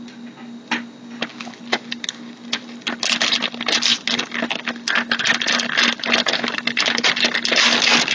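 Hockey card pack wrapper crinkling and tearing as it is opened by hand and the cards are handled. A few scattered small clicks come first, then dense crinkling from about two and a half seconds in.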